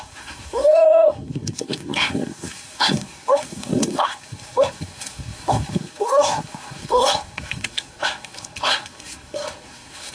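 Short high-pitched animal calls, repeated every half second to a second, with one longer held call about half a second in. Under them, leafy branches and dry ground rustle as wild oranges are pulled from a bush and gathered.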